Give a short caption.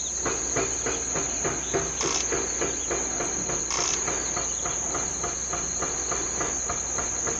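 Insects calling: a steady, high-pitched continuous trill.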